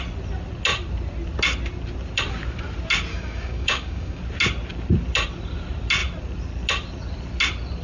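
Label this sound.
metronome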